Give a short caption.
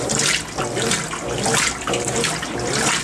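Consul CWL16AB 16 kg top-load washer agitating its load.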